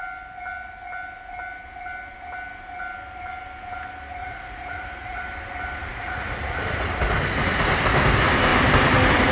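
Japanese level-crossing warning bell dinging about twice a second as a train approaches. From about six and a half seconds in, the train's running noise swells, grows loud and drowns out the bell as the train passes the crossing.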